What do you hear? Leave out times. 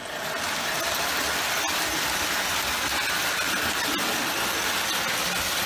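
A 1935 Lionel Red Comet 'Commodore Vanderbilt' tinplate toy locomotive running on tinplate three-rail track: its electric motor and gears whir and its wheels rattle over the rails in a steady, growing run.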